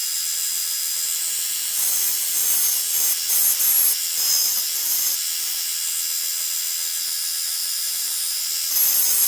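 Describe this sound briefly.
Belt sander running steadily with a high whine, while a small piece of 316 stainless steel is pressed against the belt in short spells of grinding.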